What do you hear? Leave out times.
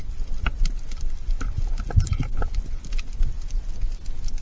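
Underwater sound through a camera housing: a steady low rumble of moving water.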